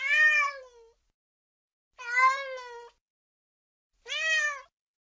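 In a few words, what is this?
cat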